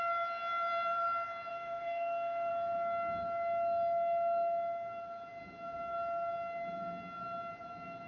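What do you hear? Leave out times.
Federal Signal 2001-AC rotating warning siren sounding a steady tone at a fixed pitch.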